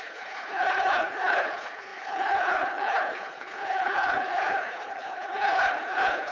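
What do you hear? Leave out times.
Large stadium crowd chanting in unison.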